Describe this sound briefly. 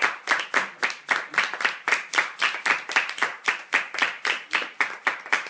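A small group of about ten people, adults and children, applauding together: dense, steady hand clapping without a break.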